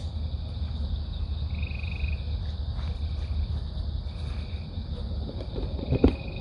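Night chorus: frogs giving short trilled calls every two to three seconds over a steady insect drone and a low rumble. Two sharp knocks near the end.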